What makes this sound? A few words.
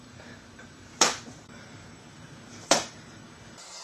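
pool cue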